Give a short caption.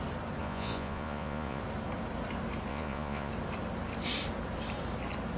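Steady room hum with a few quiet eating noises.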